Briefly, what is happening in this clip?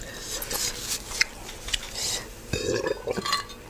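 Slurping soup and noodles, with a metal spoon clinking and scraping against a granite-coated bowl many times.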